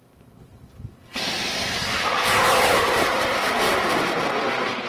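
Outlander high-power rocket's motor igniting about a second in and burning with a loud, steady hissing roar as the rocket lifts off and climbs, a faint falling tone running through it.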